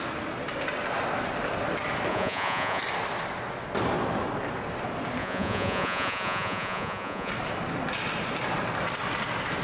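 Ice hockey play on a rink: skate blades scraping and carving the ice, with the clack and knock of sticks and puck. A sharp knock comes about three and a half seconds in.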